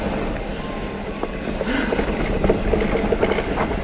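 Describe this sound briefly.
Electric mountain bike riding a dirt forest trail: steady rumble of tyres over the ground.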